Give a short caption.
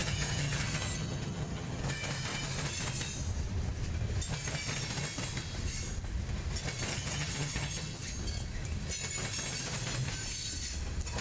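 Freight cars (covered hoppers and gondolas) rolling past and clattering over a railroad diamond crossing: a steady rumble with repeated clicks as the wheels strike the crossing.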